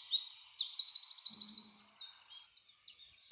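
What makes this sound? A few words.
chirping chorus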